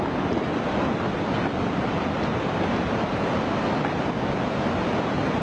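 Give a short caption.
Steady rush of turbulent floodwater surging across the land, its breaking waves making a dense, unbroken noise.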